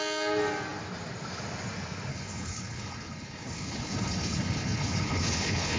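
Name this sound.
train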